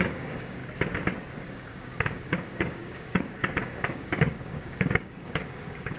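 Aerial fireworks shells bursting at a distance: an irregular run of sharp bangs and cracks, several a second.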